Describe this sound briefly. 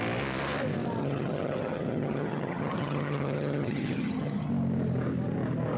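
Dirt bikes racing, their engines revving up and dropping back again and again as they pass.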